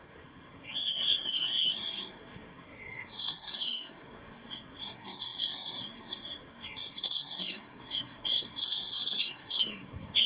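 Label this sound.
songbird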